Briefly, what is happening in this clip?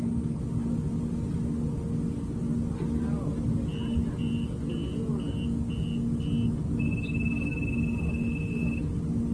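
Voices of a crowd inside a stopped Siemens S200 light-rail car at an underground platform.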